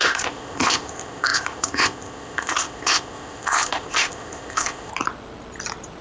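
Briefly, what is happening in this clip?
Tarot cards being handled and shuffled by hand close to the microphone: irregular crisp clicks and snaps, some in quick clusters.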